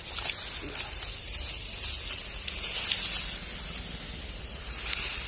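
Dry grass and straw rustling and crackling as it is pulled and spread by hand, over a low rumble.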